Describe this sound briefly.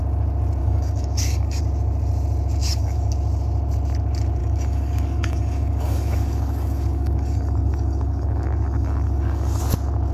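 A kitten's claws scrabbling at the side of a cardboard box and rustling a blanket, in short scattered scrapes. Under them runs a steady low rumble.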